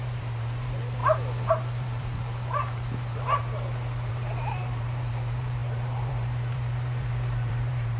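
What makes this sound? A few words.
dog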